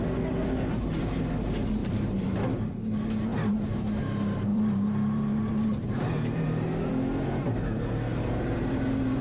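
Nissan 350Z rally car's 3.5-litre V6 running hard, heard from inside the cabin. Its pitch climbs and falls as the driver works through the gears, with two short dips in loudness for gear changes about two and a half and five and a half seconds in.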